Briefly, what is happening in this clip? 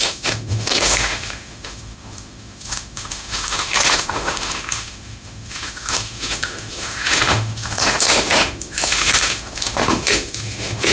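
Hands kneading and squeezing a large lump of sticky slime mixed with foam beads, making irregular wet crackles and pops.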